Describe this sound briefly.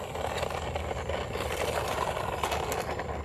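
Small electric motor and gearbox of a toy remote-control off-road car running steadily while it tows a plastic toy dump truck, with the plastic wheels rattling over rough concrete.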